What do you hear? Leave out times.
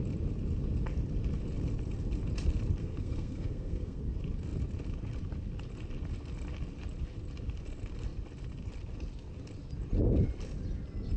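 Wind buffeting the microphone and tyres rumbling as a bicycle rides along a rough dirt road.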